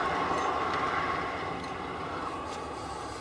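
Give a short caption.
Screwdriver tips clicking and scraping against the steel spring retainer of an NV4500 shifter stub in sporadic sharp metal taps while the spring is being compressed and twisted into place.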